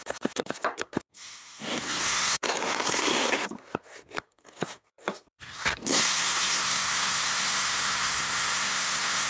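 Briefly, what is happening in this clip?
Knife chopping vegetables on a wooden cutting board in quick, even strokes, with short bursts of rustling and scattered knocks.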